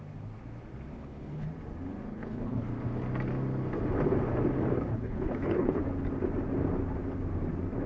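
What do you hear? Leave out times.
Off-road 4x4's engine working under load, heard from inside the cab, its note rising and falling with the throttle, while the tyres churn through mud.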